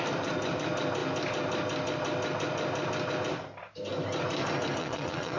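Singer Talent domestic sewing machine stitching at a steady speed, with a sharp click just after the start. It stops for a moment about three and a half seconds in, then runs again until it stops at the end.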